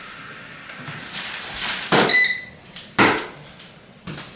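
Household knocks as things are handled and moved: two sharp knocks about two and three seconds in, a brief high squeak just after the first, and a couple of softer knocks near the end.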